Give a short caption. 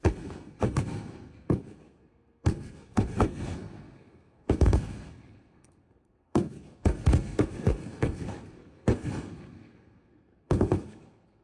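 Consumer aerial fireworks shooting and bursting overhead.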